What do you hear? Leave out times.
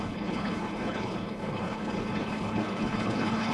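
Steady road and engine noise of a car travelling at highway speed.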